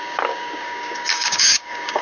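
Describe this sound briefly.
Hand-tool carpentry work: a hand staple gun snapping as it fastens wire mesh to a wooden screen-door frame, with many sharp clicks and knocks of 2x4 lumber being handled and fitted. There are a few longer rasping runs, a cordless drill driving screws into the wood.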